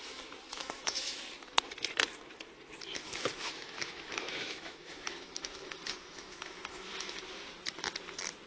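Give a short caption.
Wooden beehive boxes being handled: scattered clicks, knocks and crackles of wood as a hive body is lifted and moved, over a faint steady hum of honeybees.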